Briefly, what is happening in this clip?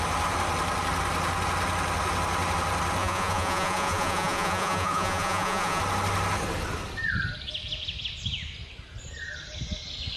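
An engine hums steadily.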